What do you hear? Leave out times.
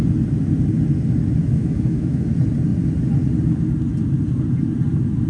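Steady low roar of a Boeing 777-300ER's engines and airflow heard inside the passenger cabin.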